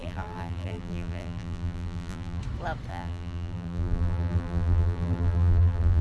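Low road rumble inside a moving taxi's cabin, growing louder about two-thirds of the way through.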